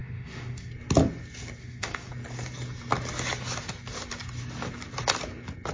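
Paper cash and the pages of a cash-envelope binder rustling and crinkling as the binder is handled and turned to the next section, with a few light clicks and taps, the loudest about a second in.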